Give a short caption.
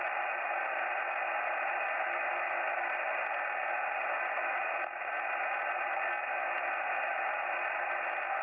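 Steady shortwave static from a receiver tuned to 8033 kHz in upper sideband, a hiss confined to the narrow voice band with faint steady tones running through it. It dips briefly a few times.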